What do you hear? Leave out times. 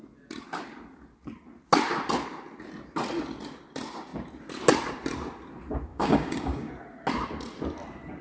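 Tennis rally.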